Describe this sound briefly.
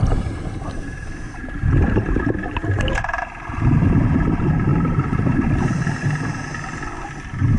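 Muffled underwater sound picked up by a submerged camera.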